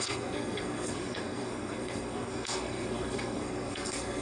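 A few light, scattered clicks of a metal spoon tapping against a paper plate and the pan while diced onions are scraped in, with one sharper tick about two and a half seconds in, over faint room noise.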